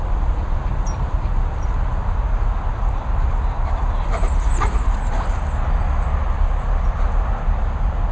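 Wind rumbling steadily on the microphone, with a brief run of high, quick chirps a little past halfway.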